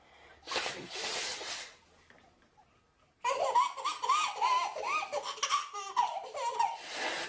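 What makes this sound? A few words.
laughter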